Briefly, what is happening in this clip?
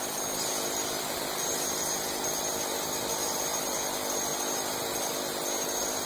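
M134 minigun firing continuously, its shots coming so fast that they run together into one steady, unbroken drone that never changes.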